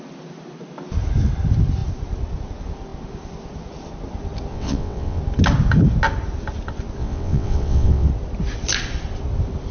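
Uneven low rumble of wind on the microphone, starting about half a second in, with a few sharp metallic clicks around the middle and near the end from tools being worked on the underside of the Rotax 912 iS engine.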